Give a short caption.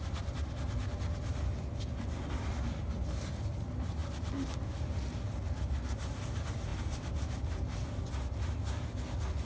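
Paint brush scrubbing wet chalk paint into textured upholstery fabric: faint, irregular scratchy rubbing over a low steady hum.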